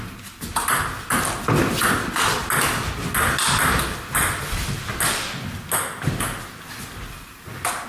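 Table tennis ball in play: the celluloid/plastic ball clicking sharply off the bats and the table about twice a second through a rally, then a short lull and a few more clicks near the end as play restarts.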